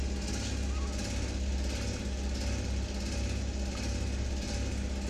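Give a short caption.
Mother cat purring steadily in a low, continuous rumble that swells and dips with her breathing as her kittens nurse and sleep against her.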